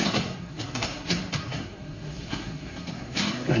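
Loud rumbling and crackling over the hall's microphone and sound system, with scattered knocks: microphone handling noise, the noise the speaker calls too loud.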